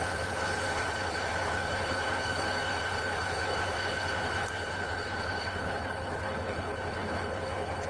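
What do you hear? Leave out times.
Freight train cars rolling past, their wheels squealing steadily in several high ringing tones over the low rumble of the train.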